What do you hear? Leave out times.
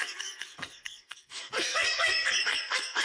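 A toddler giggling in quick, high-pitched bursts.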